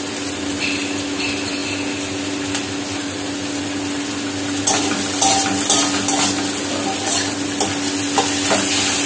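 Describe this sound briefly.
Onion, tomato and grated ginger-garlic sizzling in oil in an aluminium kadai over a low gas flame.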